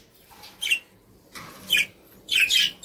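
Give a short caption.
Red-fronted kakariki (yellow-plumaged parakeet) giving short, harsh chattering calls in irregular bursts, some of them loud.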